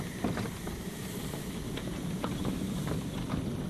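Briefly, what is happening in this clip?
10¼-inch gauge miniature steam locomotives running, with a steady hiss of steam.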